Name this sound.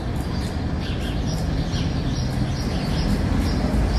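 cat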